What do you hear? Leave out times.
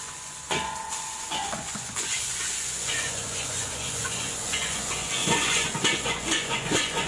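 Metal spatula clinking now and then on a stainless steel wok.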